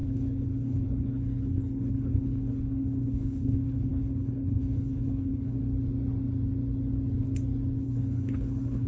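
A steady low hum with a higher overtone, under a few faint, sharp clicks of small plastic coupler parts being handled and fitted by hand.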